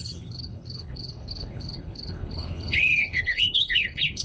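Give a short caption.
Orange-headed thrush singing.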